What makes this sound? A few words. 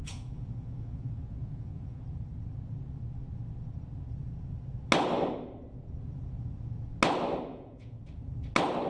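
pistol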